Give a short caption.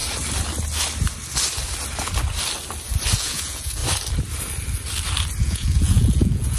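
Footsteps through dry grass and brush, with irregular crunching and swishing of stems and clothing as people walk.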